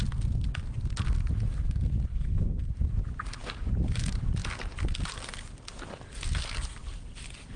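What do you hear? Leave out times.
Footsteps on a frozen pond's ice, with frequent sharp cracks and crackles under the boots.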